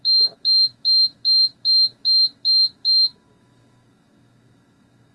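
Buzzer on a micro:bit-controlled pelican crossing model pulsing a high-pitched beep about three times a second, the crossing's 'cross now' signal; the beeping stops about three seconds in as the crossing phase ends.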